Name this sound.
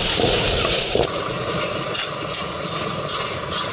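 frying steak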